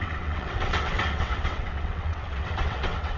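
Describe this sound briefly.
Train carriages' wheels clicking over the rail joints as the train runs away, the clicks growing fainter and sparser as it recedes.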